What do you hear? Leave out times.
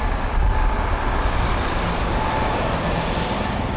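An airliner's engines as it passes by.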